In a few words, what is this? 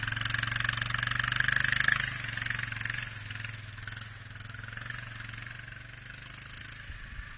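ATV engine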